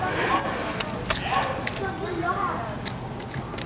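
Indistinct voices of people talking in the background, with scattered short, sharp clicks.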